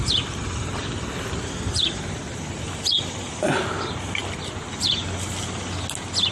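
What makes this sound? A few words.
bird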